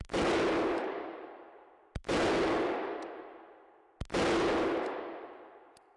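SIG MCX rifle firing three single shots about two seconds apart. Each crack rings out and fades slowly in the echo of an indoor range.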